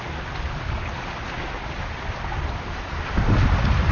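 Wind buffeting the microphone, with a low rumble that grows stronger about three and a half seconds in, over the steady splashing of a fountain's small water jets.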